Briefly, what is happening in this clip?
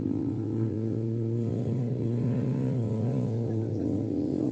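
Two-stroke dirt bike engine labouring up a steep dirt hill climb, its pitch wavering as the rider works the throttle, getting louder as it approaches.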